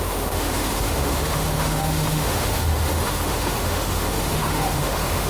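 A pan of spicy zucchini stew boiling on a gas stove: a steady bubbling and hiss of the simmering broth.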